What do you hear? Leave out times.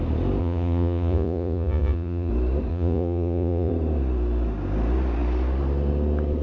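Honda CBR1000RR-R Fireblade's inline-four engine through an SC Project CRT exhaust, ridden at low speed in traffic. The revs rise and fall again and again with the throttle.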